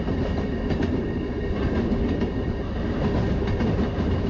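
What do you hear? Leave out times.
Railroad motorcar (track speeder) running along the rails: a steady loud drone and rumble with scattered clicks of the wheels over rail joints.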